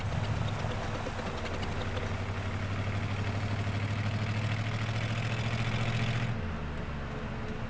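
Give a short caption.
Old-time motorcar engine running with a steady low chugging hum.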